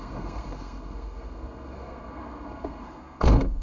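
A car door shutting with one heavy, muffled thud about three and a half seconds in. Before it, a low steady rumble of a car moving slowly past.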